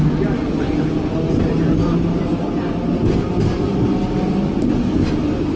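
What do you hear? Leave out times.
Hong Kong double-decker tram running along its street tracks, heard from the upper deck: a steady low rumble of motor and wheels on rail.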